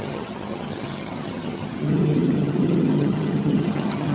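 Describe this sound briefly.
Steady rain falling on leafy trees.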